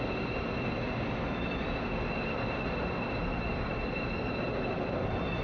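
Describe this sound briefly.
Steady road and engine noise inside a car's cabin while driving on a freeway, picked up by a dash-mounted camera's microphone.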